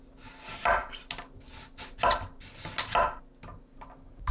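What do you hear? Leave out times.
Kitchen knife chopping food on a cutting board in irregular strokes.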